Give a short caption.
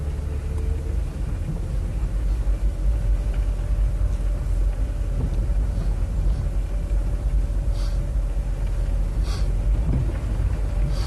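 Road noise inside a vehicle driving on a dirt canyon track: a steady low rumble of engine and tyres on gravel, with a faint steady whine.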